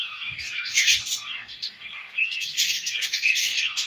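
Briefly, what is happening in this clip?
A colony of budgerigars chirping and warbling together in a continuous busy chatter of overlapping high calls, louder in stretches now and then.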